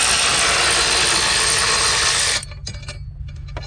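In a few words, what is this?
power ratchet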